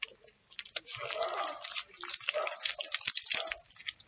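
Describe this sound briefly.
Eggs frying in oil in a black kadai, with a crackling sizzle that swells and fades in several spells. A metal spatula scrapes and taps against the pan as the eggs are scrambled.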